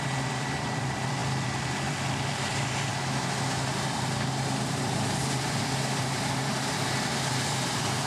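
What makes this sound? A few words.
farm machinery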